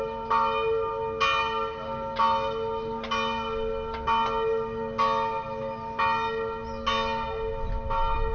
Church Bells at Zlarin, Croatia - (788 UNI) Church Bells at Sunday
Sunday early morning (6:30 am) bells recorded from a boat, thus the crackling sound, wind, and voices.
Recorded with UNI mics of Tascam DR 100 Mk3.